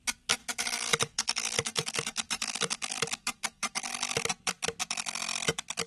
Sound effects > Objects / House appliances
Beyblade Plastic-packaging
plastic, rubbing, Beyblade-X, SM57, Beyblade, Dare2025-08, metal, FR-AV2, Shure, Tascam, Dare2025-Friction